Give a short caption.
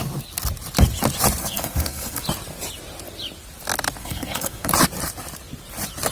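Scissors cutting and tearing through woven plastic sack and plastic sheeting in a few sharp, scratchy bursts.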